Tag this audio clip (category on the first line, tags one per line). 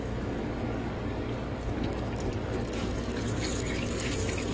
Sound effects > Natural elements and explosions
fountain
water
field-recording
nature
ambient